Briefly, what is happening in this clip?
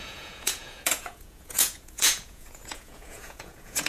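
Aluminum tent-style poles of a lightweight backpacking chair frame clacking as the shock-corded sections are snapped together and fitted into the hub: about half a dozen sharp clicks at uneven intervals.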